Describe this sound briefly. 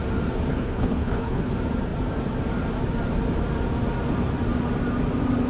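A bike's motor running at a steady speed, its hum drifting slightly in pitch, over a low rumble of wind and tyres on sand.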